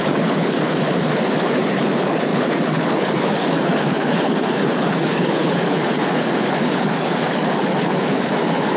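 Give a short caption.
Rushing water of a small mountain stream running over rocks, a steady rush.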